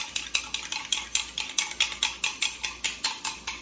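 Raw eggs being beaten in a cup with a metal utensil: a fast, even clicking of the utensil against the cup, about six strokes a second.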